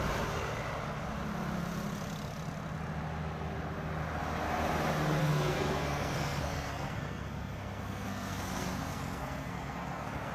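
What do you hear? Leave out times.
Road traffic passing close by: motorcycles, cars and a box truck. The engine and tyre noise is steady and swells several times as individual vehicles go past.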